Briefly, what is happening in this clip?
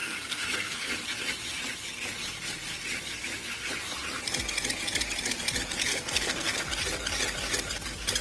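Hand-cranked stainless steel coconut scraper grating coconut: the serrated blade spins against the flesh of a coconut half in a rapid, continuous rasping.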